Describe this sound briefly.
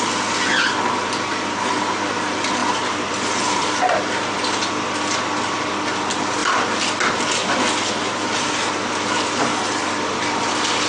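An Angel 7500 twin-gear juicer and an Omega VRT 350 vertical slow juicer running together with a steady motor hum, while lettuce leaves are fed in and pressed, giving irregular crunching, squeaking and clicking.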